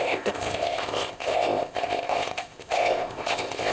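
Scissors cutting through the thin plastic of a PET bottle to trim its cut edge: several separate snips, each with a crinkle of the plastic.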